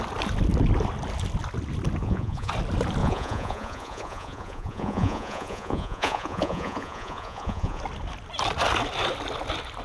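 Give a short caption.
Water splashing and sloshing around a canoe or kayak, with a few sharp knocks against the hull.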